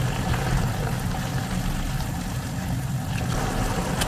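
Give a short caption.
Steady low rumble of stove-top cooking, with the pan of asparagus and spaghetti simmering on a gas burner.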